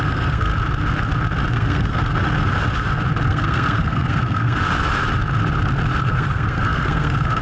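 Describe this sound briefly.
Freefall wind rushing over a helmet-mounted camera: a loud, steady, deep rumble with a thin steady whistle riding above it.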